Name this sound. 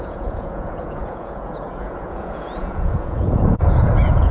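birds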